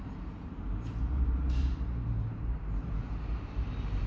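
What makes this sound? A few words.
rumble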